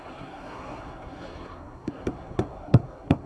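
Small garden trowels scraping through compost in a plastic tub, then a run of sharp taps, about three a second, of trowels knocking against the plastic tub and pot in the second half.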